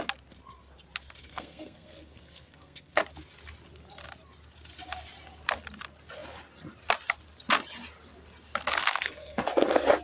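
Dry, gritty sand-cement chunks crushed and crumbled by hand in a plastic tub: scattered sharp crunches with gritty crumbling between them, and a longer run of dense crunching near the end.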